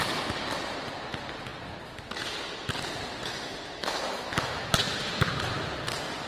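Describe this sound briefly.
Volleyballs being struck and dug: a series of irregular sharp slaps and thuds of the ball on hands and forearms and bouncing on a hard sports-hall floor.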